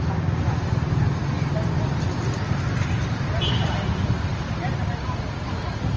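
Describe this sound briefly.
Busy city street traffic: vehicle engines running in a steady low rumble.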